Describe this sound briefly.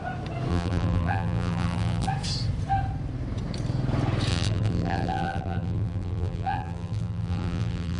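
Scooter tyre being pumped up with a small mini pump.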